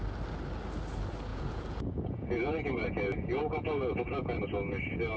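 Steady rushing noise of muddy floodwater pouring across a road. From about two and a half seconds in, a man speaks over the noise.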